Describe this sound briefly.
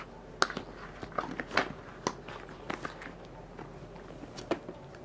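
Oiled latex gloves and rubber being worked on the arms and hands, giving irregular wet smacks, squeaks and clicks.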